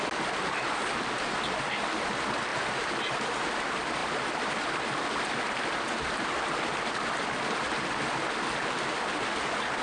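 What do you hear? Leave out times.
Shallow stream running over rocks.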